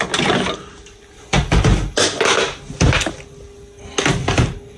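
Handling noise in about five short bursts of clicks and knocks, separated by quiet gaps.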